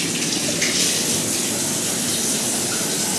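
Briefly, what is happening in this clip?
A steady rushing hiss that holds an even level, without breaks or rhythm.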